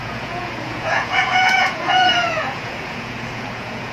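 A rooster crowing once: a single call beginning about a second in and lasting about a second and a half, its last part falling slightly in pitch.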